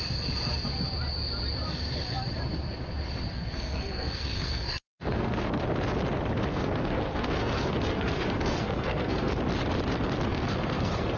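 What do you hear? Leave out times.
Indian express passenger train running after pulling out of a station: steady wheel-on-rail rumble and running noise.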